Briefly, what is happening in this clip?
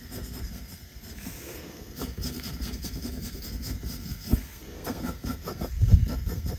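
Graphite pencil hatching on drawing paper: faint, quick scratchy strokes in irregular runs.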